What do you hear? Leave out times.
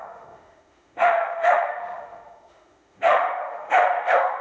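A dog barking, about ten sharp barks in clusters of two or three, each one echoing in a large indoor arena.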